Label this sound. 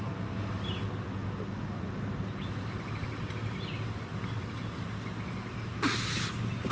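hum, birds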